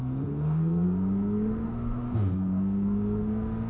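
Audi S3's big-turbo 2.0-litre turbocharged four-cylinder at full throttle, heard from inside the cabin: the revs climb, drop sharply at a quick upshift a little past halfway, then climb again.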